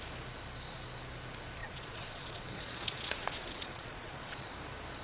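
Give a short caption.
A steady, high-pitched insect chorus that never lets up, with a few faint clicks scattered through it.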